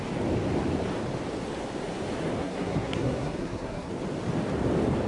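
A dachshund digging in beach sand right beside the microphone: a rough, continuous scraping and spraying of sand, mixed with wind on the microphone.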